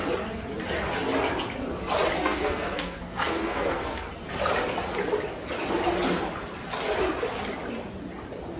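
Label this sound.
water splashing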